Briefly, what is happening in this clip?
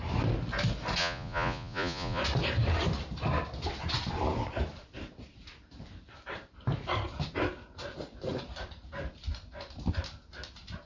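Dogs moving about on a hardwood floor near their empty steel food bowls.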